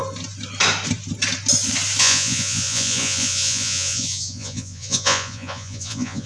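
Thick pepper sauce boiling hard in a covered frying pan, bubbling and spitting against the glass lid with many small irregular pops. A hiss rises from about one and a half seconds in and fades out a couple of seconds later. A steady low hum runs underneath.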